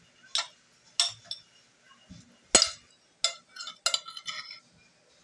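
Metal spoon and fork clinking against ceramic plates while eating: about seven separate sharp clinks, the loudest about three seconds in.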